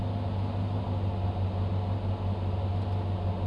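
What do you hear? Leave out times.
Citroën AX GTI rally car's four-cylinder engine idling steadily, heard from inside the cabin.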